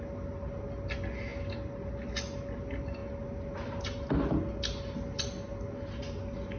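Close-up eating sounds from noodles taken by hand from a glass bowl of broth and eaten: small wet clicks and smacks, with one louder noise about halfway through.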